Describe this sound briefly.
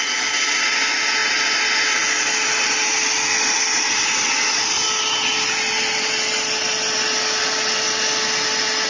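Handheld electric blower switching on, its motor spinning up in a moment to a steady hum with a rush of air, blowing on the rain-wet wiring and compressor of a refrigerator to dry them.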